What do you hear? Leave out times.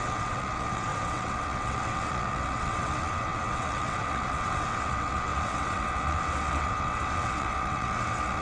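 Carrier Sentry 15 two-ton heat pump outdoor unit running in heat mode just after starting up: compressor and condenser fan running steadily, with a steady high-pitched tone over a low hum.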